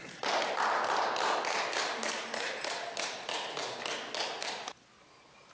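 Audience applause, many hands clapping, starting suddenly about half a second in and cutting off abruptly about five seconds in.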